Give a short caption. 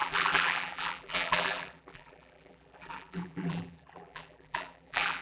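Tableware sounds at a child's meal: a glass bowl and utensils knocking and clinking on the table in a few separate sharp clicks.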